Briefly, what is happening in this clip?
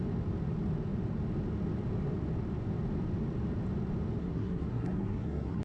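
Falcon 900C business jet cockpit noise in flight.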